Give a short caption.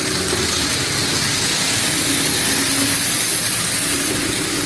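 Märklin H0 model V 200 diesel locomotive and its passenger coaches running on the layout's track: a steady whirring and rumbling of the electric motor and wheels on rail, with a faint motor hum that comes and goes.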